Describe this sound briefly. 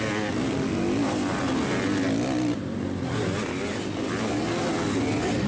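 Sidecar motocross outfits racing, several engines revving up and down, loud and continuous, as the outfits are launched over a jump.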